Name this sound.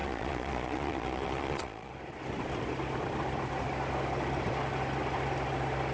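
truck engine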